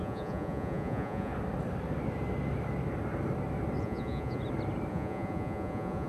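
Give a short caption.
Bucket-wheel excavator 261 running as it digs, a steady mechanical drone with several steady hum tones. Faint short high chirps come through a few times.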